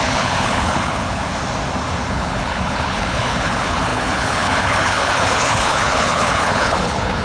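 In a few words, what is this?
car tyres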